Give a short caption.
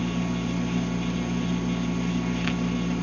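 Steady low electrical hum, with a few faint clicks from handling small parts.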